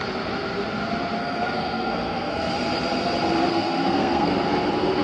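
Seibu New 101 series electric train starting to pull away from the platform, its motor hum slowly rising in pitch and getting louder as it gathers speed.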